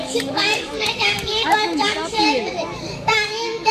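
A girl giving a speech in Urdu into a microphone, speaking continuously with raised, declamatory gestures of voice.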